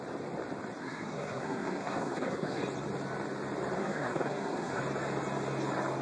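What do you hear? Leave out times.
Helicopter flying low overhead, its rotor and engine making a steady drone.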